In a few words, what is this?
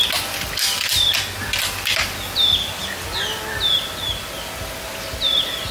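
air rifle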